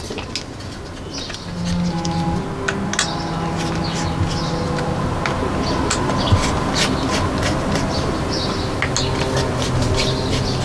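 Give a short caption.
Scattered sharp clicks and taps of a small precision screwdriver and fingers on a small wooden box as its cover screws are undone and a side panel is lifted off, over faint steady tones in the background.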